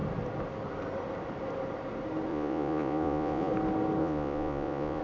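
Steady running noise of a moving passenger train, heard from inside the car. About one and a half seconds in, a steady chord of several tones sets in over it and holds for about four seconds.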